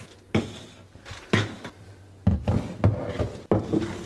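Plastic supplement bottles being set down on a kitchen countertop: a series of about five sharp knocks spread over a few seconds.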